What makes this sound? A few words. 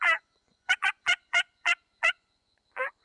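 turkey call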